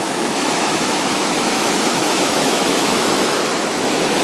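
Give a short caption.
Rough Black Sea surf breaking at the shoreline and washing up the beach as foam.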